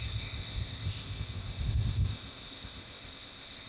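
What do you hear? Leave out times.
Dawn chorus of tropical insects.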